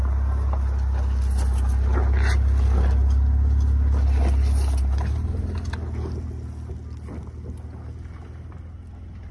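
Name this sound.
pickup truck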